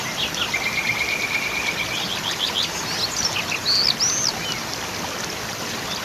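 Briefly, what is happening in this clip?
A waterfall rushing steadily, with several birds calling over it.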